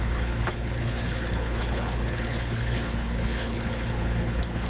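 Outboard motor running steadily at a constant low speed, a steady drone with water and wind hiss over it; a short click sounds twice, once near the start and once near the end.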